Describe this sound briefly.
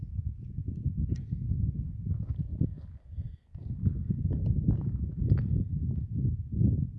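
Footsteps crunching on loose gravel and stones while walking, with a heavy low rumble of noise on the microphone swelling and fading.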